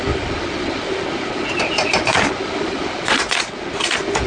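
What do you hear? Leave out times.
Stick (arc) welder tack-welding a steel tab to a square steel tube: several short bursts of arc as the electrode is struck and held briefly, over a steady low hum.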